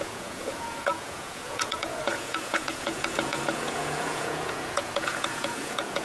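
A run of short, sharp, irregular clicks and taps over a faint background. One louder click comes about a second in, a quick cluster follows over the next two seconds, and a sparser group comes later.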